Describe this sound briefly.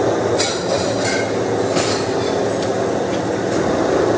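Heavy hydraulic press deep-drawing steel discs into gas cylinder halves: a steady, loud machine drone with a few sharp metal knocks.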